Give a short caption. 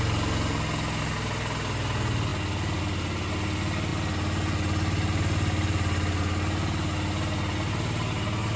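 KTM Duke 125's fuel-injected single-cylinder four-stroke engine idling steadily.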